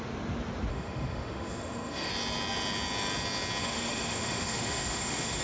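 N700-series Shinkansen bullet train pulling in along the platform: a steady rumble of the passing cars, joined about one and a half seconds in by several steady high-pitched whining tones that hold on.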